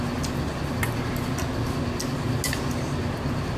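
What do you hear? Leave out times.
Chopsticks and a small ceramic bowl clinking and tapping against a large stainless steel noodle bowl as noodles are lifted and served out, a dozen or so scattered short clicks. A steady low hum runs underneath.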